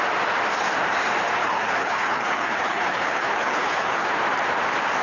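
Steady outdoor background noise: an even hiss at a constant level, with no engine running and no distinct knocks or clicks.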